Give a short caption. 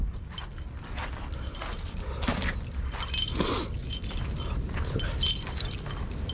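A large bunch of keys jangling in the hand as a camper van's storage compartment is unlocked, with a few sharp knocks and clicks from the lock and latch.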